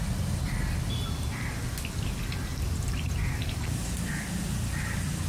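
Fresh coconut milk dripping and trickling into a clay bowl as grated coconut is squeezed by hand, a soft blip every second or so, over a steady low rumble.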